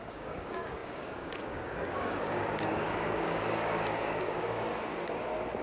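Street background noise that swells for a few seconds in the middle with a low engine hum, as of a vehicle passing, with a few sharp ticks about a second apart.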